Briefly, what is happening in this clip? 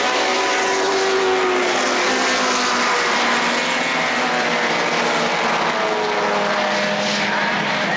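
Ford Escort RS Turbo's turbocharged four-cylinder engine running close by, its pitch rising and falling as it is revved.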